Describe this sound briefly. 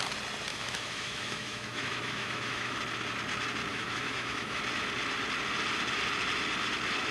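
Texas Outlaw 'Misunderstood' fireworks fountain spraying sparks: a continuous hiss with crackling.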